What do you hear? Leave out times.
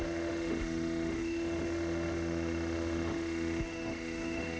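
Small boat's outboard motor running steadily at an even speed, a constant hum.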